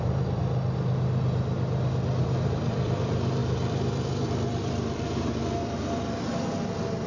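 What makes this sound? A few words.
diesel locomotive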